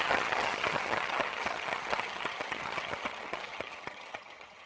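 A large audience applauding, many hands clapping at once, fading steadily toward the end.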